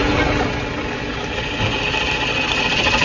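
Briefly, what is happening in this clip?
A small magnetic ball whirring rapidly around on an electromagnetically driven surface, a fast, continuous mechanical buzz.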